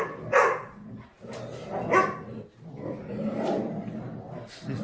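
Several huskies barking and growling as they wrestle: two sharp barks right at the start, another about two seconds in, then a longer stretch of low, continuous growling, and a last bark at the end.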